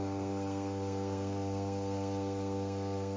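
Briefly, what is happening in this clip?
Small 3 hp outboard motor running at a steady throttle, pushing the boat along: an even, unchanging buzzing drone.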